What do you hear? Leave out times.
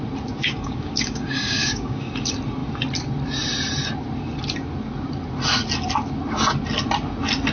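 Close-miked eating by hand: wet chewing and mouth clicks, many short sharp clicks in irregular succession.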